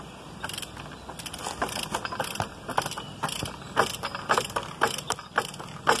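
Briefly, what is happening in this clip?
Ratcheting tree jack being pumped by hand.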